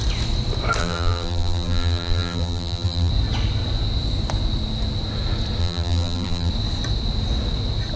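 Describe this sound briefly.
Steady, high-pitched trill of a cricket holding one pitch, over a low rumble.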